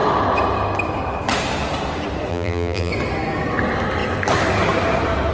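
Badminton rackets striking the shuttlecock in a doubles rally: a few sharp hits about a second and a half apart.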